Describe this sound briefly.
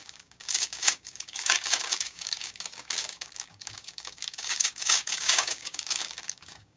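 Foil trading-card pack wrappers crinkling and tearing as packs are opened, with cards being handled and shuffled.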